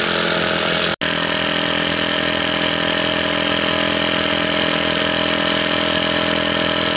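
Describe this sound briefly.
Mamod MM2 toy steam engine, a single-cylinder engine with no speed control, running flat out under steam with a steady, even mechanical whir.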